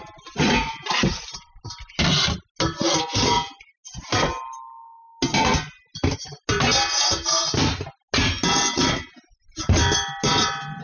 Sound effects > Objects / House appliances
pots-stacking
Metal pots clanging as they are placed inside one another. Recorded with Zoom H6 and SGH-6 Shotgun mic capsule.
pot, clink, sliding, metal, kitchen